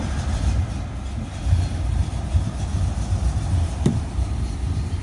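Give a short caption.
Aluminium river boat's engine running at idle: a steady low rumble.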